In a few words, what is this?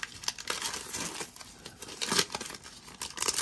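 card pack wrapper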